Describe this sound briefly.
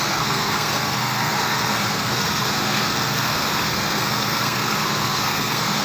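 Bull HD76 backhoe loader's diesel engine running steadily.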